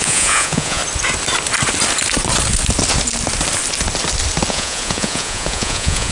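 Hoofbeats of a buckskin Arabian-cross mare loping on a dirt pen: a run of uneven dull thuds and clicks as her hooves strike the ground.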